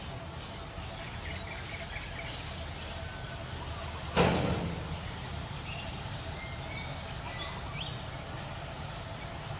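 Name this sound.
insect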